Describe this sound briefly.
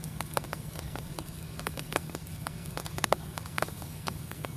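Heavy rain falling on pond water: a steady rush with many sharp, irregular ticks of drops striking close by.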